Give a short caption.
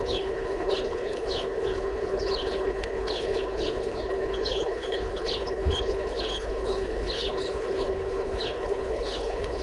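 Small birds chirping in short, repeated high notes over a steady pitched hum.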